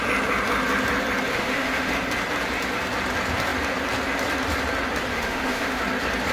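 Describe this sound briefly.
Three-rail O-gauge model train running past close by, its wheels clattering over the track joints with a steady rumble.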